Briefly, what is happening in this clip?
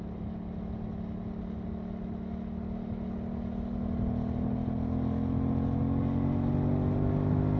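Aprilia Tuono 660's parallel-twin engine running on the road.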